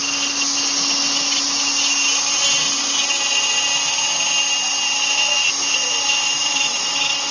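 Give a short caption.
Joe's 4x4 hobby CNC router carving: the spindle runs with a steady high whine.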